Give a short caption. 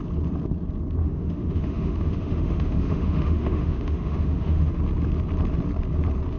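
Mountain bike rolling along a gravel track: wind buffeting the camera microphone and the tyres rumbling over loose stones, with a couple of brief knocks.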